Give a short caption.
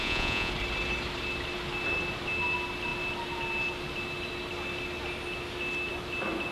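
A truck's reverse-warning beeper sounding in a steady string of high beeps, over a low steady hum of street traffic.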